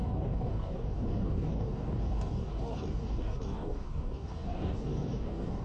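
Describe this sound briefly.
Sportfishing boat's engines running steadily at low speed in gear, with wind noise on the microphone.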